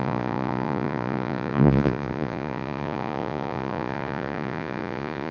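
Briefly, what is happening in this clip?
Steady low rumble of airliner jet engines running at idle.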